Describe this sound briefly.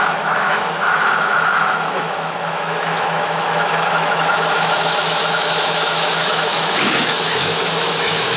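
Lorry running.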